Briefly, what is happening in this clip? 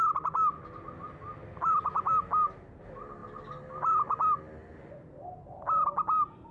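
Zebra dove singing.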